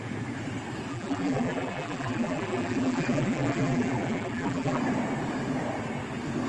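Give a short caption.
Indian Railways electric locomotive passing close by with its horn blowing.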